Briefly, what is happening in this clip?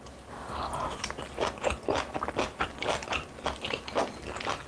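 A person eating, chewing and crunching food in a dense run of small crunches and mouth clicks.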